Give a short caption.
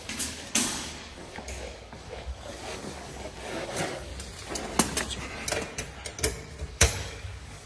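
Handling noise: irregular clicks and knocks.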